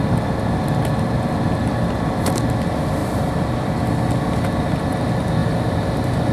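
Steady mechanical drone with a constant hum, of an engine or machinery kind, with a couple of sharp clicks, the clearest nearly two and a half seconds in.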